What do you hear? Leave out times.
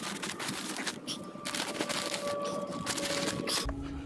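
Sand pouring from a plastic sack into a fabric sandbag, with the sack crinkling and grains hissing and scraping.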